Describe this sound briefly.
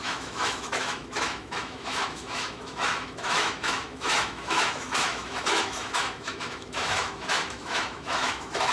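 Cats eating wet canned food close by.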